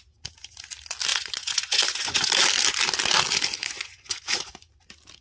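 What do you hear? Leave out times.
A Panini Fortnite Series 3 trading card pack being torn open by hand.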